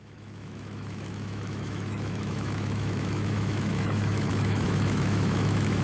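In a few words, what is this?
aircraft engine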